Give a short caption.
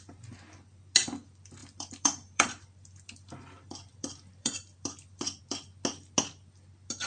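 Metal fork clinking and scraping against a ceramic plate in quick, irregular taps while mixing chopped corned beef with a raw egg.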